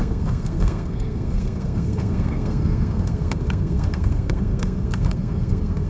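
Airbus A330 landing roll heard inside the cabin: a steady low rumble from the wheels on the runway, with irregular clicks and rattles throughout.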